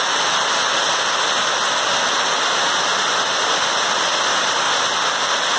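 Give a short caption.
Small waterfalls spilling over rock ledges into pools.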